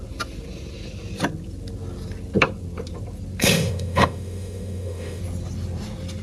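Flush cutters snipping the plastic ties that hold a 3D printer's toolhead in place: a handful of short, sharp snaps, the loudest about three and a half seconds in.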